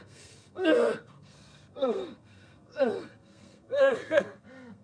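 A man gasping and crying out in pain, short breathy cries that fall in pitch, about one a second.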